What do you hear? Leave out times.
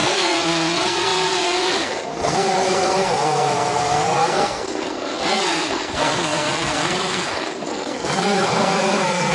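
Stihl chainsaw engine revving up and down again and again as the chain cuts into a wooden log, dropping back briefly between cuts.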